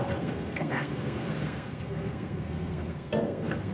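Steady mechanical running noise with a low hum, with a few light metallic clicks and a louder knock a little over three seconds in, from a wrench and hands working a tailgate cylinder fitting.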